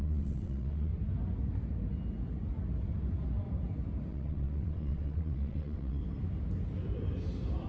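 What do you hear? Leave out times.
New York City subway train approaching through the tunnel into the station, a loud, steady low rumble.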